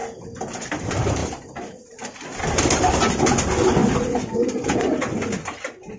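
Domestic pigeons cooing in a small loft, louder from about two and a half seconds in, with scattered light knocks from a hand working at a slatted wooden cage.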